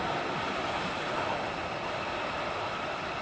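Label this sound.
surf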